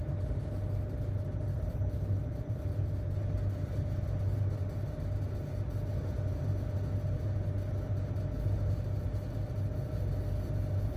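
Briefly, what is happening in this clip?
A ship's engine droning steadily: a deep, even hum with a constant higher tone above it.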